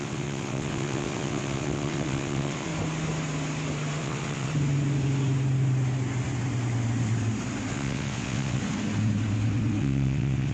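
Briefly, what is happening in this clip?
1989 Mercury Black Max XR4 150 hp two-stroke V6 outboard running at speed, under wind and water rush.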